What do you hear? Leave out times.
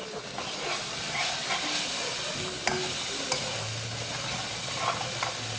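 Spoon stirring and scraping in a pot of food sizzling over a gas burner, with steam hissing.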